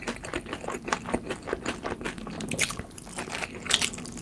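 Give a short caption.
Close-miked chewing of cheese pizza topped with a crispy fried hash brown: continuous crunching and wet chewing, with a few louder crunchy bites along the way.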